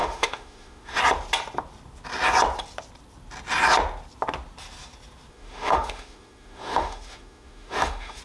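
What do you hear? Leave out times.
Rhythmic hand strokes of an abrasive rubbing back and forth on the knife, each stroke a short scraping rasp.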